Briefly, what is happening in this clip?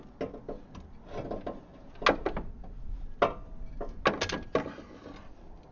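Jeep Cherokee XJ rear leaf spring being worked loose from its hanger and shackle by hand: a string of irregular metal clanks and knocks.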